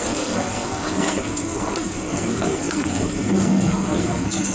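Hot oil sizzling in a non-stick kadai, left over from frying fish pieces, with scattered pops and a spatula stirring in the pan.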